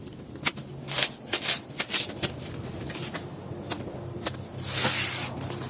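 A machete cutting and prying apart the layered sheaths of a banana stalk: irregular crisp snaps and chops as the fibrous layers split, with a longer tearing rustle about four and a half seconds in.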